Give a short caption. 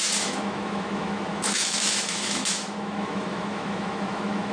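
Electric welder tack-welding the steel trunk lid hinge bracket.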